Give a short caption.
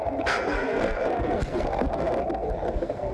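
Water rushing and bubbling against a GoPro's waterproof case as it tumbles in shallow surf, with scattered knocks and scrapes on the housing. It sounds muffled and dense.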